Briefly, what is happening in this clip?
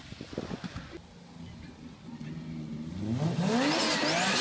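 Sports cars driving out one after another.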